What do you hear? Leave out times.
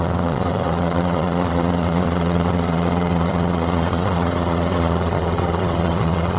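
First-generation Dodge pickup's engine running steadily under load as the truck pulls a weight-transfer sled, holding a fairly constant pitch.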